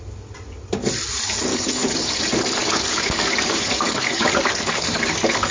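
Frozen chips lowered into hot oil in an electric deep fryer: about half a second in, the oil starts a loud, steady hiss and bubbling that keeps up as the chips fry.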